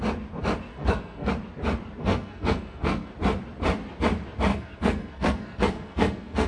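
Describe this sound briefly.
LMS Black 5 No 45212 steam locomotive working hard as it pulls away with its train.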